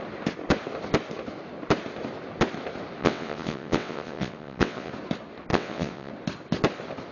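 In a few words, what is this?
firework barrage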